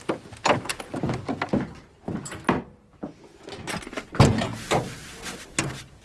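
A series of sharp knocks and clunks from objects being handled, the loudest about four seconds in.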